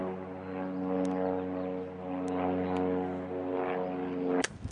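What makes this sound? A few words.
engine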